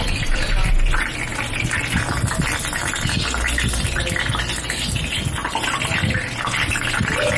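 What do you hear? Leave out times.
Hot cooking oil sizzling and crackling around breaded chicken wings deep-frying in a wok, a steady fizz dotted with small pops. It is the frying sound the cook listens to in order to judge that the batch is done and ready to come out.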